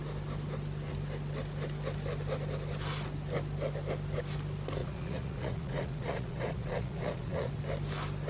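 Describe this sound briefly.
Wooden pencil sketching on sketchbook paper.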